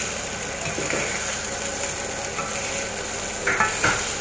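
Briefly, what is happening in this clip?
Fried rice sizzling in a wok on a gas burner while a metal ladle stirs and scrapes through it, with scattered clicks of the ladle against the pan. The rice is starting to scorch on the bottom of the wok.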